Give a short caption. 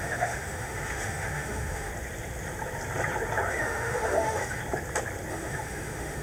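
Underwater ambience of a swimming pool picked up by a submerged camera.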